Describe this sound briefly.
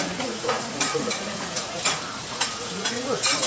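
Okonomiyaki frying on a flat iron teppan griddle: a steady sizzle with frequent clicks and scrapes of metal spatulas on the hot plate.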